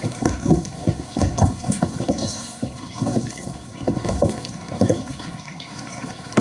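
Hands squeezing and pressing wet shortcrust pastry dough in a stainless steel mixing bowl: irregular soft squelches and knocks against the bowl. Near the end a sharper knock makes the steel bowl ring briefly.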